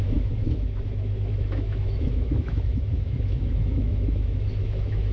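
Steady low rumble aboard a small motorboat at sea, the kind made by wind on the microphone and the boat's motor.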